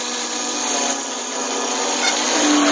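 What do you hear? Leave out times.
Bench grinder running steadily while a small steel part is pressed against the spinning wheel and ground, the pitch of the contact wavering.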